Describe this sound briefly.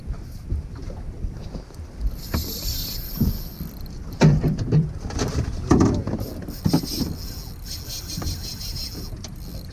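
Spinning reel being wound in stretches as an angler fights a heavy fish on a hard-bent rod, over a low rumble of wind on the microphone and the small boat.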